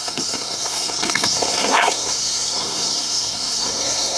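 Plastic wiring connector on a Chevrolet Impala Limited's HVAC recirculation door actuator being worked loose by hand: a run of small plastic clicks, with louder clicks about one and two seconds in, over a steady high hiss.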